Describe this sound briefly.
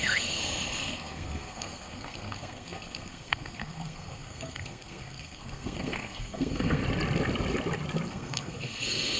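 Scuba regulator breathing heard underwater, three breath cycles.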